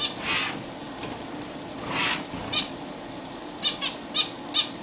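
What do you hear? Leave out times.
Zebra finches calling.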